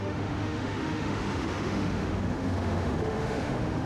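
A vehicle driving past, a steady rushing of engine and tyres that is strongest in the middle and eases near the end.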